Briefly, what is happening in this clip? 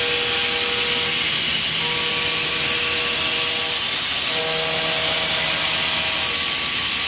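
Indexable-insert milling cutter machining steel in a mill: a steady, loud hiss strongest in the high range.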